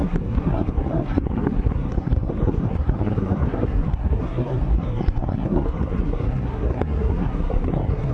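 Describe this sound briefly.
Wind buffeting a GoPro HERO 3's microphone.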